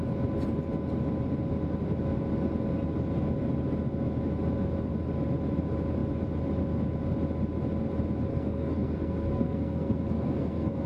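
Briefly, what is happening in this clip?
Cabin noise of a Boeing 737-800 in climb, heard from a window seat over the wing: the steady rush of air and the drone of its CFM56-7B turbofan engines, with a steady whine.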